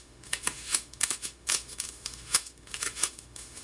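Cardstock paper flower being handled, its snipped petals bent and curled inward: an irregular run of small paper crackles and clicks.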